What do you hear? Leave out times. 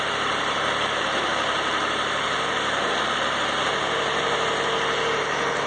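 Tractor engine running steadily while the front loader is worked.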